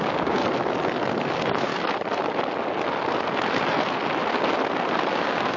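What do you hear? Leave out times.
Steady wind and road noise from a motorcycle riding on an unpaved dirt road: wind rushing over the microphone with the gritty crackle of tyres on loose surface.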